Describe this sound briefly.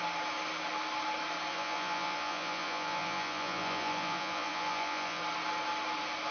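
Cooling fans of an Aruba S3500-48P PoE switch running steadily while it boots: an even rushing hiss with a steady whine and a low hum that pulses in an even rhythm.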